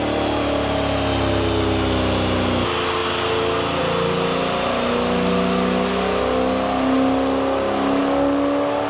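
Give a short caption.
Supercharged 6.2-litre LT1 V8 of a 2017 Camaro SS running on a chassis dyno.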